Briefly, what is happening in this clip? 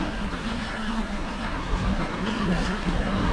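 Wind buffeting a moving action camera's microphone, with a steady low rumble and a few short crackles.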